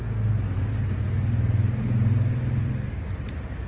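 A low rumble that swells about half a second in and fades out just after three seconds.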